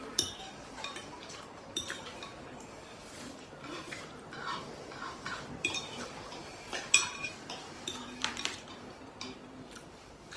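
Metal fork clinking and scraping against a ceramic plate in scattered taps, scooping up the last of the pasta.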